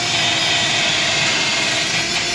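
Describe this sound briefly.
Milwaukee cordless die grinder with an abrasive disc running steadily: a motor whine over the hiss of the disc scouring rust and scale out of the hub bearing bore of a steering knuckle. The whine wavers slightly in pitch as the disc bites into the metal.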